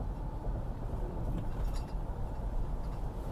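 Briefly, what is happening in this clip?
Steady road and engine noise heard from inside a moving vehicle's cabin, mostly a low rumble.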